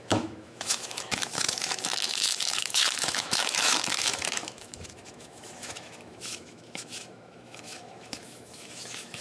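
The foil wrapper of a trading-card pack crinkling and tearing as it is ripped open for several seconds. It stops suddenly, and faint ticks of cards being handled follow.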